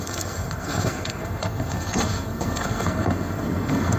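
Plastic steering-column trim of a VW Golf Mk6 being pulled and worked loose by hand: a handful of light, irregular clicks and knocks as the clipped panel shifts.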